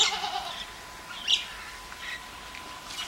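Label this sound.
goat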